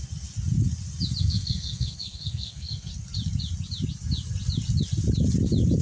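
Wind rumbling and buffeting on the microphone, growing stronger near the end. Over it, a bird gives a rapid run of short, high, falling chirps, about four a second, from about a second in until shortly before the end.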